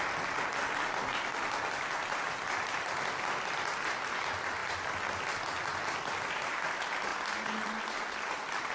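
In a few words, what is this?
audience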